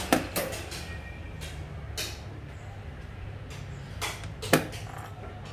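Sharp clicks of xiangqi pieces being set down on a wooden board and a chess clock button being pressed, the loudest a little under four and a half seconds in. A steady low hum runs underneath.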